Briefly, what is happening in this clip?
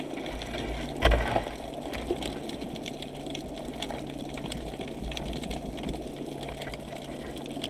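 Muffled underwater noise heard through a GoPro's waterproof housing: a steady wash of water sound with a low steady hum under it. A few sharp knocks break through.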